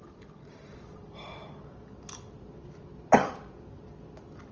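A man coughs once, sharply, about three seconds in, his throat burning from Carolina Reaper-spiced popcorn.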